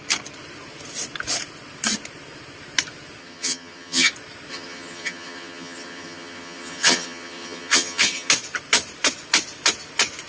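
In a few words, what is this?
tapping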